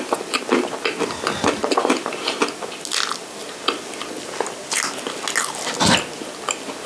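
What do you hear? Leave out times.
Close-miked mouth sounds of eating chocolate cream cake: soft chewing with many sharp, wet lip and tongue clicks.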